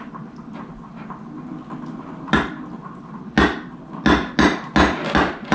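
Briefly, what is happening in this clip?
Spoon knocking against the side of a small bowl as sour cream and hot sauce are stirred together.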